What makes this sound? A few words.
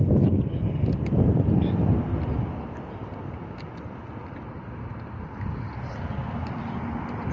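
wind noise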